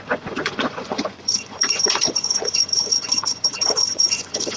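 Crinkling and rattling of a cereal bag being handled, with a steady high-pitched tone from about one and a half seconds in to about four seconds.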